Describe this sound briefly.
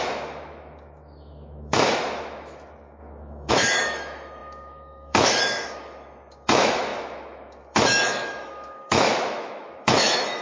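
Eight shots from a .45 ACP 1911 pistol.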